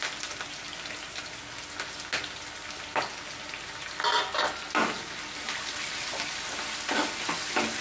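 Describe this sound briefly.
Chopped onion, curry leaves and green chillies sizzling in hot oil in a nonstick kadai, with scattered sharp pops and clicks.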